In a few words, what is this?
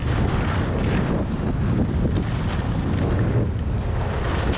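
wind noise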